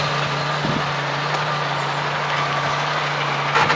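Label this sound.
truck engine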